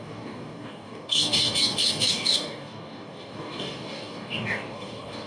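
A bird chirping: a quick run of about eight loud, high chirps lasting just over a second, with a fainter single call a few seconds later.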